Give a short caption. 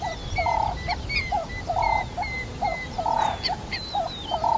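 Wildlife ambience of calling animals.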